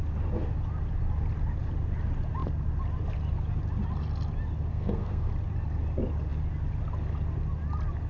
Kos, Greece, at sea - Kos, Greece, at sea level
17 April